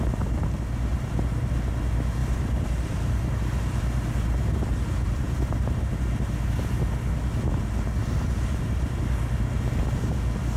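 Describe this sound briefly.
Passenger ferry under way, its engine droning steadily at cruising speed, with a continuous rush of wind and water noise.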